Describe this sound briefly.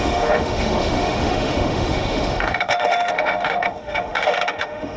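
Trolley pole of a moving PCC streetcar running along the overhead contact wire: a steady rumbling noise with a steady hum.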